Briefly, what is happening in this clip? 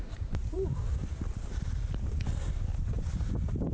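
Footsteps climbing a rocky forest trail, heard as scattered short clicks over a steady low rumble on the microphone.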